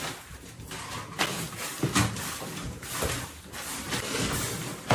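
Crushed ice tipped from a plastic basket onto a bin of fish in an enclosed fish hold: a rushing, rattling pour of ice, broken by sharp knocks around two seconds in and a louder one near the end.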